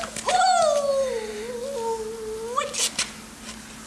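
A dog's long high whine, sliding slowly down in pitch for about two seconds and lifting again at the end, followed by a short sharp click.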